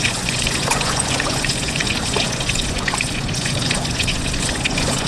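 Breaded mangrove snapper fillets frying in hot canola oil in a skillet over campfire coals: a steady sizzle with many small crackles.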